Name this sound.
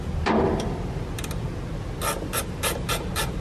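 saw chain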